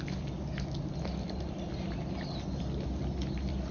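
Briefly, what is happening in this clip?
Cats chewing food out of a stainless steel bowl, with scattered small clicks. Birds twitter in the background.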